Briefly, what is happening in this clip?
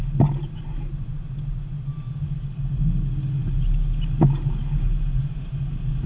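Steady low rumble of a car driving, heard from inside the cabin: engine and road noise.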